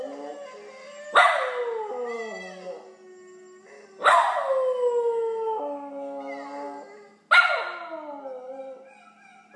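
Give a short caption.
A West Highland terrier mix howls along with a video of a howling dog playing through a laptop's speakers. There are about five long howls, each starting suddenly and sliding down in pitch.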